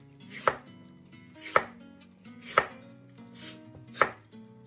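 Chef's knife slicing a raw, unpeeled lotus root into thin rounds about 2 mm thick on a cutting board: four sharp cuts through to the board, about one a second.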